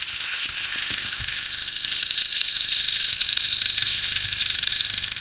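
Mechanical alarm of a vintage German wind-up clock ringing: a fast, continuous, high-pitched rattling buzz that grows louder about one and a half seconds in and stops abruptly at the end.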